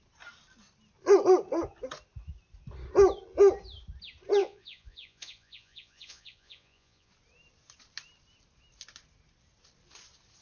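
Dog barking in quick runs of short barks, about one and a half seconds in and again about three and a half seconds in, with one more bark a second later. A small bird chirps repeatedly in quick, high, falling notes.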